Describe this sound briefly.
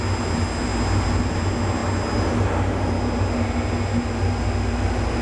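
2007 Kia SKT-21LM CNC turning center running, its spindle turning a metal part while a boring bar works inside the bore: a steady machine hum.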